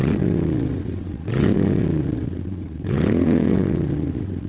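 Motorcycle engine revved three times, each rev climbing quickly in pitch and then sinking slowly back, with a short rush of noise as each rev starts.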